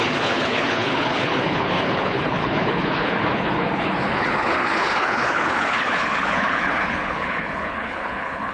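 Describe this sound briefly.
A Boeing 747-8 Freighter's four GEnx-2B jet engines at climb-out power pass close overhead with loud, steady jet noise.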